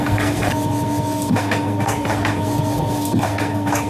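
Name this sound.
screwdriving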